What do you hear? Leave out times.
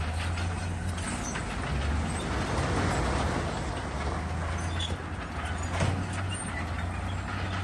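Heavy diesel earthmoving machinery at work: a deep engine drone that swells and eases, under a rough, noisy layer with scattered knocks.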